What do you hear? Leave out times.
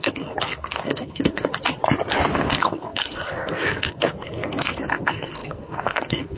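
Close-miked mouth sounds of eating chicken curry and rice by hand.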